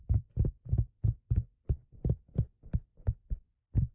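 Fingertips tapping on a black leather fedora: an even series of dull, low taps, about three a second.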